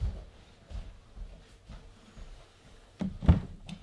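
Handling noise: a few dull knocks and bumps, the loudest about three and a half seconds in, as equipment is fiddled with in a small room.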